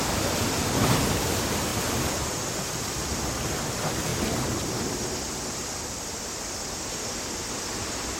頭城鎮外澳里, Yilan County - Sound of the waves
On the coast, Sound of the waves, Very hot weather
Zoom H6+ Rode NT4
Toucheng Township, Yilan County, Taiwan, 7 July 2014